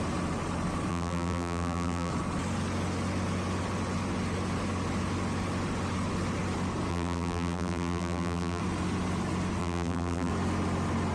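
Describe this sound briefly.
Swaraj 855 FE tractor's three-cylinder diesel engine running steadily as the tractor drives along the road, heard close up from the driver's seat. There is a steady low hum and a steady higher whine.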